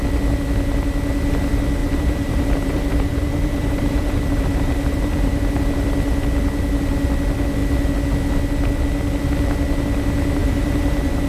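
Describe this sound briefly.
Twin electric motors and propellers of a MyTwinDream FPV model plane running at constant cruise throttle: a steady hum with a thin high whine above it, over a constant rush of air noise.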